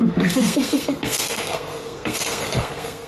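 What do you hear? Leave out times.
Wooden spoon stirring dry sugar and jam powder in a plastic mixing bowl: soft, gritty scraping swishes with a few sharp knocks of the spoon against the bowl.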